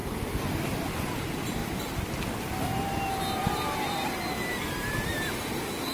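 Sea surf breaking and washing up the shallows in a steady rush of noise, with faint distant voices of people calling out in the middle.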